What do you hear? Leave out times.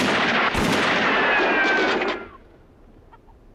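Five quick revolver shots fired in a row, evenly spaced, with a short click just before the first.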